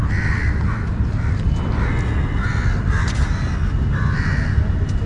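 Crows cawing, a run of short, harsh caws repeated several times over a steady low rumble.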